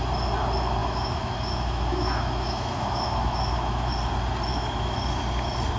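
A cricket chirping steadily in the background, short high chirps about twice a second, over a low steady hum.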